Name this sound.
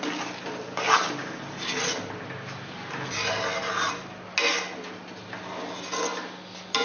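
spatula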